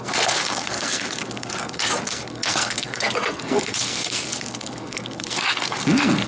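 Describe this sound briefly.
Rustling, crinkling and clicking of packing material and a paper packet being handled.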